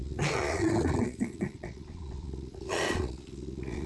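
Bobcat purring with a steady, rhythmic low rumble. There is a louder, noisier stretch about half a second in and a short one around two and a half seconds in.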